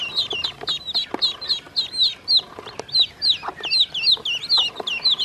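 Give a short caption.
Baby chicks and ducklings peeping.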